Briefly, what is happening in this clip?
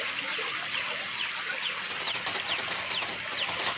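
Cauliflower paratha shallow-frying in oil on an iron tawa over a medium flame: a steady sizzle with frequent small crackles, and a metal spatula pressing and scraping on it.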